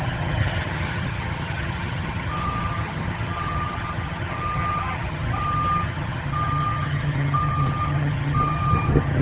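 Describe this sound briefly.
Steady low drone of the Goodyear blimp's propeller engines overhead.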